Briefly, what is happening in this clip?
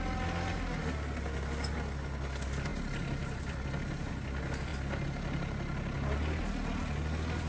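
Rural King RK25 compact diesel tractor's engine running steadily under the operator.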